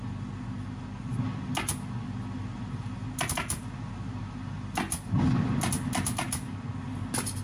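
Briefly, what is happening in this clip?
Pneumatic upholstery staple gun firing in quick bursts of sharp shots with pauses between, tacking fabric onto a seat frame, over a steady low machine hum.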